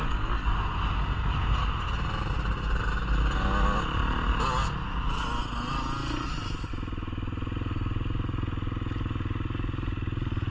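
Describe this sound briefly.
Motocross bike engine heard from on board, revving up and falling back repeatedly as it rides through the gears.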